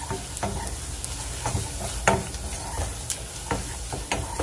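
Wooden spoon stirring bacon, onions and flour in a ceramic-coated saucepan, scraping and knocking against the pan several times over a steady sizzle: the flour cooking in the bacon fat and butter to make a roux.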